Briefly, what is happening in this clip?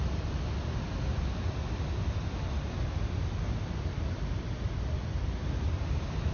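Steady, loud rushing of a large waterfall in heavy flow, Athirappilly Falls, a dense unbroken noise with its weight in the low end.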